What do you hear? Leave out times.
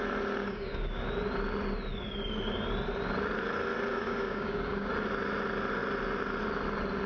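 Racing catamaran powerboat's engines running at a steady high speed, heard from on board with rushing wind and water.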